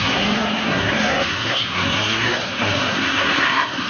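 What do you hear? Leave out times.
Chevrolet Silverado pickup doing burnout donuts: the engine revs up and down over and over while the spinning rear tyres screech and hiss against the pavement.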